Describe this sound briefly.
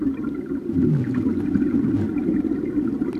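Scuba diver's own regulator breathing underwater.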